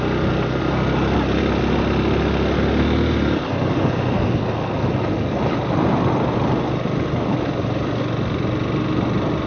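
Motorcycle engine running at riding speed on a dirt road. About three and a half seconds in, its steady low note drops away and a rougher, noisier sound carries on.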